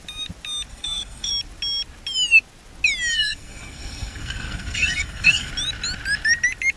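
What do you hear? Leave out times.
Paragliding variometer beeping in fast pulses, its pitch gliding up and down as the climb rate changes: the audio signal of the glider climbing in a thermal. Low wind rumble on the microphone underneath.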